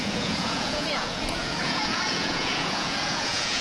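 Indistinct chatter of many visitors' voices over a steady background hum.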